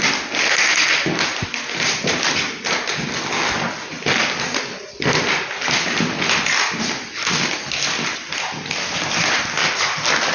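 Footsteps walking on a wooden parquet floor, about two steps a second.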